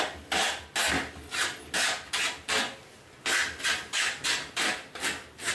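Gloved hands turning the slip nut on a chrome basin bottle trap to tighten it by hand: short scraping strokes of glove and metal threads, about three a second, with a brief pause midway.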